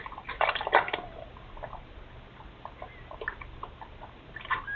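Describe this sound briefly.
Mother cat and newborn kittens stirring in their blanket bedding.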